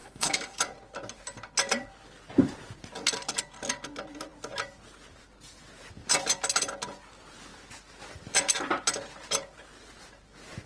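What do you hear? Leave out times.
Metal hand tools working on plumbing fittings.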